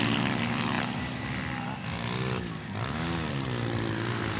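Motocross dirt bike engines running, one revving up and easing off twice about halfway through.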